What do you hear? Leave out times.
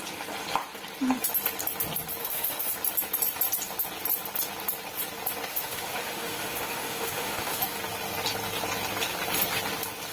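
Maddur vada deep-frying in hot oil in an iron kadai: steady sizzling with scattered crackling pops.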